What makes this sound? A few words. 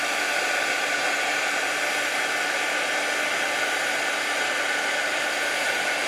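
heat gun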